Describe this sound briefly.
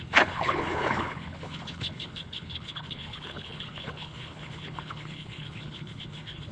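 Water splashing and sloshing several times as a woven bamboo plunge-basket fish trap is pushed down into shallow water and the wader moves through it. Behind it runs a steady, rapid, high pulsing chorus.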